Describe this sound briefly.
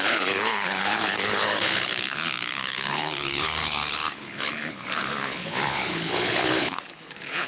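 Motocross dirt bike engines revving up and down through the gears as riders go round a dirt track, in several short cuts.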